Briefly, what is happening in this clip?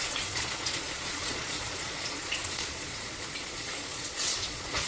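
Hot oil sizzling and crackling steadily as grated-potato balls deep-fry in a pan.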